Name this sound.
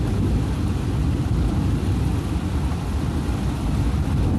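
thunder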